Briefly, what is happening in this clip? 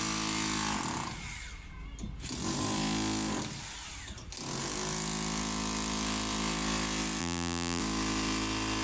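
Ingco electric demolition hammer chiselling concrete, a steady rapid hammering.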